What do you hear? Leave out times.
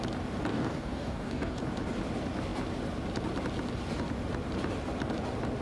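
Steady running noise inside a KiHa 40-series diesel railcar under way: the diesel engine's low drone and wheels on the rails, with many small clicks and rattles scattered through it.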